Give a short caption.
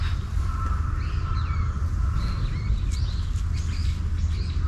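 Small birds chirping: many short, quick calls repeating throughout, over a steady low rumble of outdoor background noise.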